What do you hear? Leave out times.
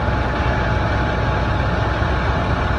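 Fire department ladder truck's diesel engine running steadily, with a faint steady whine over it.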